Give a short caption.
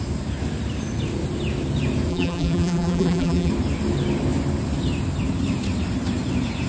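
Outdoor ambience: a steady high-pitched drone typical of insects, many short chirps repeating throughout, and a low, even background rumble.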